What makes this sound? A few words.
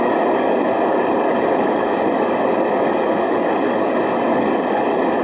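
ambient noise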